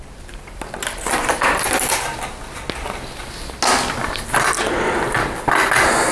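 Plastic-and-metal Kodak T210 tripod being handled: irregular scraping, rubbing and clicking as its pan head and fittings are worked by hand, starting about a second in, pausing briefly, then several sharper clicks and scrapes in the second half.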